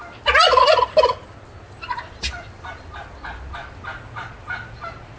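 Male turkey (tom) gobbling: one loud, rapid, warbling gobble about half a second in, followed by a string of fainter short calls at about three a second.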